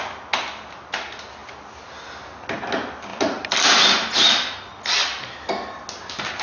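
A 9/16 socket tool backing out the bolt that holds a golf cart's rear shock: a series of sharp metallic clicks and clanks, with a louder, denser burst of about half a second near the middle.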